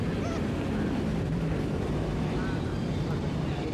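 Steady outdoor background noise with a faint murmur of distant voices and a few faint, short calls, once about half a second in and again near three seconds in.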